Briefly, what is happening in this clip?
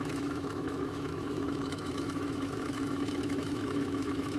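Pedestal drill press motor running steadily with an even hum, its bit drilling holes in a blue plastic sheet.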